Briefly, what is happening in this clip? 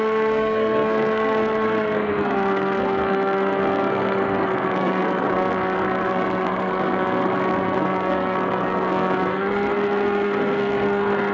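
Model airplane's motor and propeller picked up by the onboard camera.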